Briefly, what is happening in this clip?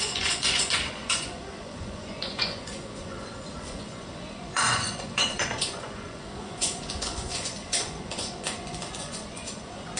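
Glass and metal clinking as a bottle is handled and a funnel is set in its neck.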